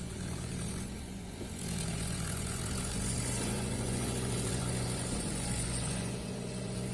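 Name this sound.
tractor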